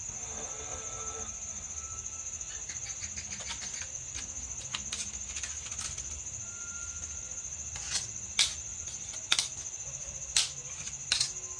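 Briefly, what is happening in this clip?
A steady high-pitched insect trill like crickets.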